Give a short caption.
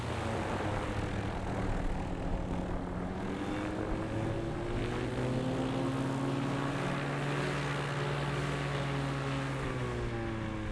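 Rotax 582 two-stroke engine and propeller of a Bushbaby Explorer light taildragger taxiing. The engine note falls and rises smoothly several times as the engine speed changes.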